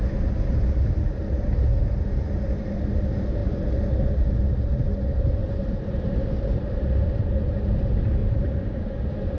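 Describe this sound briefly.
Steady low rumble of a moving vehicle, road and wind noise with a constant hum running through it.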